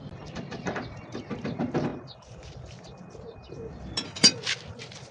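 Hand work on a sand-cement mortar bed for marble flooring: a steel trowel scraping and spreading mortar, with a few light knocks and one sharp knock about four seconds in.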